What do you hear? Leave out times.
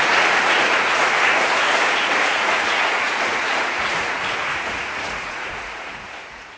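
Audience applauding at the close of a performance: dense, steady clapping that starts abruptly, holds level.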